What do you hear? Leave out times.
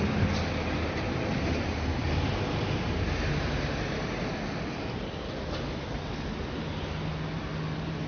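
Road traffic with heavy lorries and cars passing.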